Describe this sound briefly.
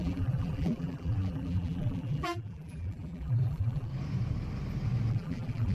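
Congested road traffic: vehicle engines running with a heavy low rumble and car horns tooting.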